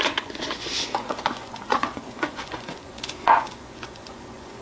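Seasoning shaken and tapped out of a plastic spice shaker: a quick run of light taps and rattles, then one loud sharp click about three and a half seconds in.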